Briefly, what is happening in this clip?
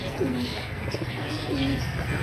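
Domestic fancy pigeons cooing.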